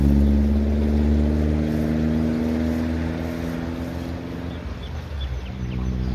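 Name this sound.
engine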